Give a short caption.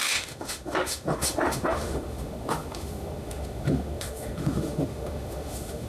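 A deck of tarot cards being shuffled by hand.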